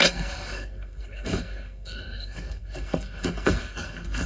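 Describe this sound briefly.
Hands kneading and stretching glue-and-borax slime with red clay being worked into it, giving irregular sticky clicks and pops.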